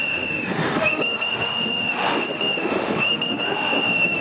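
Whistles blown in long, repeated blasts with short breaks, at times two at once, over steady crowd and street noise.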